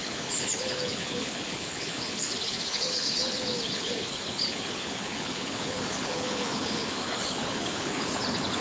Field Recordings taken during the sunrising of June the 22nd on a rural area around Derriaghy, Northern Ireland
Zoom H2n on XY
Lisburn, UK, 22 June, ~07:00